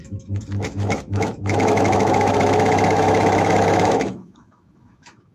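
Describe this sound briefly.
A 12-needle industrial sewing machine sews a test seam. It gives a few short starts.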